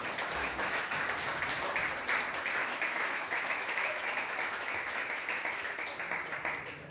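Audience applauding: a dense run of hand claps that dies away near the end.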